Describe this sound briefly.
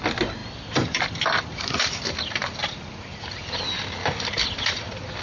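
Footsteps, keys and the handle and latch of a Chevrolet S-10 pickup's driver door being opened.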